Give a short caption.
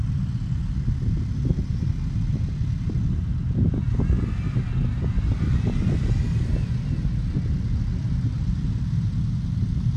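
A large group of motorcycles running at low speed together, a steady deep engine rumble.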